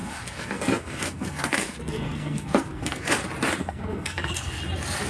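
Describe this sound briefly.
Blade cutting through packing tape and cardboard on a box, with irregular scraping and ripping strokes and small clicks.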